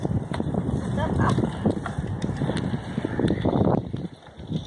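Wind and handling rumble on a handheld camera microphone while riding a bicycle on a paved trail, with scattered clicks and rattles from the bike; the noise drops briefly about four and a half seconds in.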